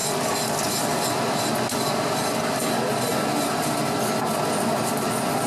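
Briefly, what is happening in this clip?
Knife blade scraping along the skin of a whole fish on a plastic cutting board, in a run of short rasping strokes.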